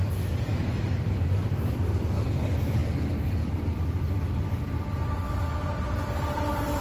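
Double-stack container freight train rolling past close by, a steady rumble and clatter of wheels on rail. From about four and a half seconds in, a steady multi-tone engine whine comes in and grows louder as a mid-train Canadian Pacific diesel locomotive draws near.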